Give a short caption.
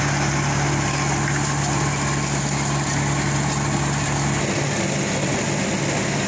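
Powerscreen Chieftain 2100 tracked screening plant running: its Deutz diesel engine hums steadily under the clatter of the vibrating screen and conveyors.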